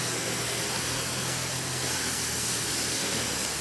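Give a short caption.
Oxy-fuel cutting torches on a CNC profile gas cutting machine hissing steadily as they cut through steel plate, over a low, steady machine hum.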